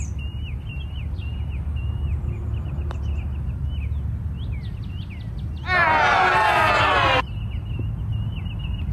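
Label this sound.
birds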